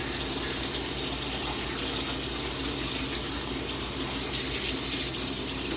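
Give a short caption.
Kitchen faucet running steadily into the sink, a constant rushing hiss, as a plastic takeout-container lid is washed with soap under it.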